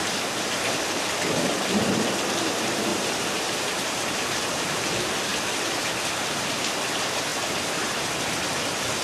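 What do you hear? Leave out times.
Steady hiss of a spring rainstorm falling on grass and trees.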